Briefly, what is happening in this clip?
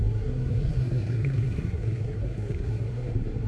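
Car engine and road rumble heard inside the cabin while driving slowly, with a constant hum.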